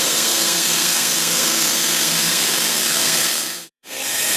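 A ball end mill roughing prehardened steel at 5,000 rpm in a CNC machining centre, with center-through oil mist coolant: a steady hiss with a faint low hum. The sound cuts out for a moment near the end, then comes back.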